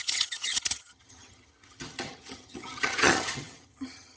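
A small blade cutting and scraping through duct tape over a styrofoam packing box: a quick run of short crackling strokes in the first second. After a break about a second in, irregular rustling and scuffing follows, loudest around the middle.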